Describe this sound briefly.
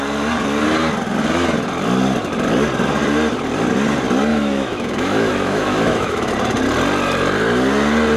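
Dirt bike engine revving up and down over and over.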